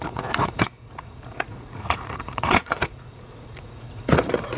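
Stiff clear plastic blister packaging crackling and clicking in the hands as a small carded toy car is pulled out of it: a handful of separate sharp clicks and crinkles.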